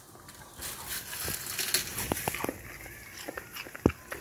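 Beagle chewing food with its mouth: a series of crunches and sharp mouth clicks, the loudest single click about four seconds in.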